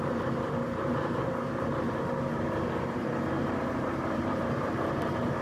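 Hardinge turret lathe running steadily: a constant machine hum with several steady tones in it.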